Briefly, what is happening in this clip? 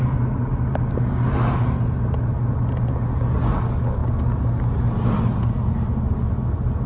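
Car road noise and engine hum heard from inside the moving car's cabin, a steady low rumble. Several brief swells of noise rise and fade over it as oncoming cars pass.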